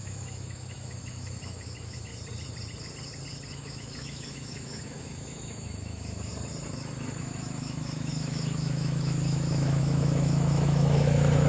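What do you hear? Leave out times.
A chorus of crickets or similar insects singing steadily, with a fast even pulsing high in pitch.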